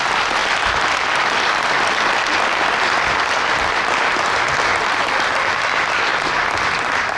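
Audience applauding, breaking out all at once at the end of a performance and then holding steady.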